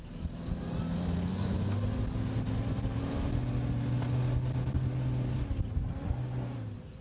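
Willys Jeep engine pulling away and running at low speed, about 15 mph. Its note rises for a second or two as the Jeep gathers speed, then holds steady, and it drops away suddenly near the end.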